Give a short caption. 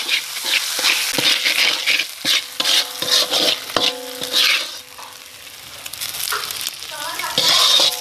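Oil sizzling hard in a metal wok as a metal spatula stirs seasonings, with many sharp clicks and scrapes of the spatula against the pan.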